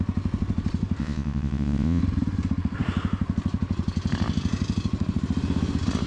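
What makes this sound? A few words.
motorcycle engine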